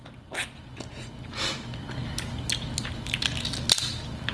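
Crab leg shells cracking and crunching as they are broken open by hand: a run of sharp, irregular snaps and crackles, the sharpest just after the start and again around three and a half seconds in.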